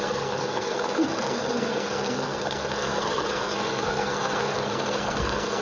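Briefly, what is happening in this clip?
Small electric motor of an egg-decorating spinner running with a steady hum as it turns an egg.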